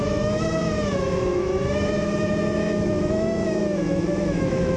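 FPV racing quadcopter's brushless motors and propellers whining, heard from its onboard camera. The pitch wavers up and down with the throttle, over rough wind noise.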